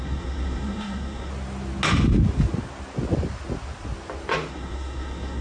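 Ceramic teacup and dishes knocking on a tabletop: one loud knock about one and a half seconds in, then a few lighter clinks, over a low steady hum.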